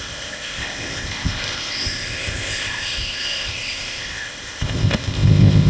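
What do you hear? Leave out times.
Wind gusting on the microphone in heavy low rumbles, with the thin whine of a radio-controlled model seaplane's motor and propeller flying overhead.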